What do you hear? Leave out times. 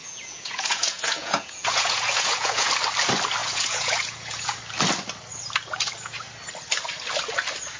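Water splashing and trickling in a metal basin as live spiny lobsters are rinsed and lifted out dripping, with sharp clatters of shells knocking against the metal.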